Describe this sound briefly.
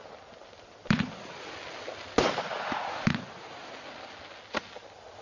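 Secret Agent 500-gram 30-shot firework cake firing its comet shots one after another.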